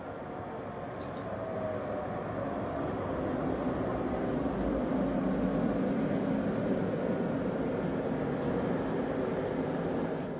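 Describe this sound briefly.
Electric articulated trams running on street track.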